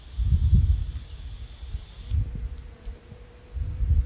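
Wind buffeting the microphone in faint, irregular low rumbling gusts, strongest in the first second and rising again near the end.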